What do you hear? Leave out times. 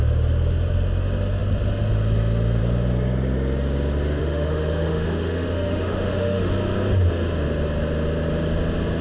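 The engine of a 2015 Can-Am Spyder RT three-wheeled roadster, a Rotax 1330 inline three-cylinder, running while the trike is ridden on the road.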